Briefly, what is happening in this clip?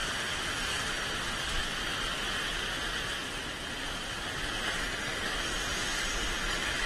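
Ocean waves washing and foaming over a rocky shore ledge.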